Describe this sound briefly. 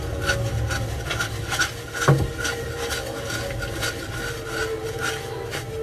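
Wet scouring sponge scrubbing a carved ivory figure in quick, repeated rubbing strokes.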